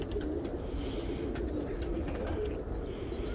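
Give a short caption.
Domestic pigeons cooing over a low background hum.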